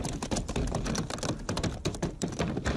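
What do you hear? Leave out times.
Rapid, irregular knocking and drumming against a kayak hull, typical of a freshly caught bonito thrashing aboard.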